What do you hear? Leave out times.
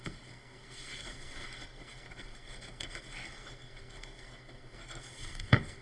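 A few light knocks and clicks of a metal Stanley No. 18 sliding T-bevel being set and adjusted against a wooden rafter.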